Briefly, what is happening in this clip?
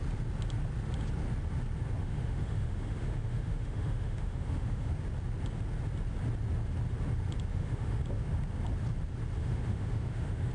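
Steady low rumble inside the cabin of a Honda CR-V driving along an unpaved dirt road: engine and tyre noise, with a few faint ticks.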